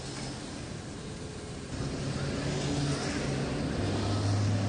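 A motor running steadily with a low hum, getting louder about two seconds in.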